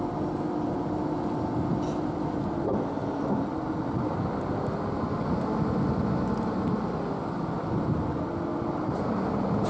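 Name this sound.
engine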